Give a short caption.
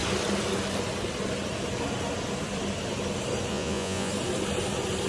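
Screw-press manure dewatering machine running steadily: an even motor-and-gearbox hum with a constant rushing noise over it, as the screw presses water out of cow dung and pushes the dewatered solids out of the outlet.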